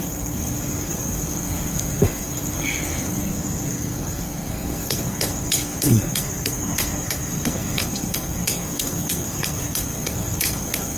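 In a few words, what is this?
knife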